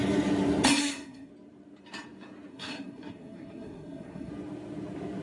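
Industrial press running with a loud hum that cuts off about half a second in, leaving a low motor hum. A few light metallic clinks follow as a steel wheel-disc blank is shifted on the press die.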